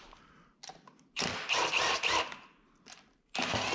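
Cordless drill running in two short bursts: one of about a second, then a shorter one near the end.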